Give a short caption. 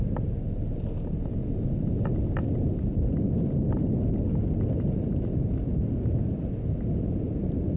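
ATV running along a snowy track, heard from the vehicle: a steady low engine-and-wind rumble with scattered light clicks and knocks.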